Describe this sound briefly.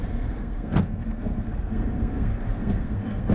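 Steady low rumble of a ride along a paved path, tyre and wind noise on the microphone, with a few short knocks over bumps in the surface.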